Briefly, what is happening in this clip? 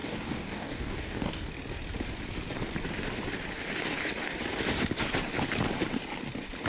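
Mountain bike riding down a snow-covered trail: a steady rumble and rattle from the bike and its tyres on the snow, with scattered sharp knocks.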